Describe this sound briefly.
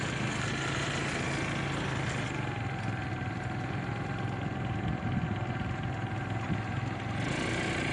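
Quad bike (ATV) engines running steadily as the bikes ride along.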